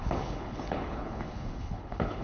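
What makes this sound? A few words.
fireworks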